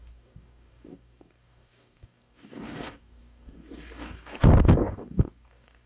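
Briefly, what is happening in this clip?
Scattered knocks, thumps and scrapes.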